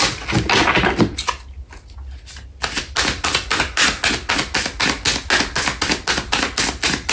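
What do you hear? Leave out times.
A deck of tarot cards being shuffled by hand.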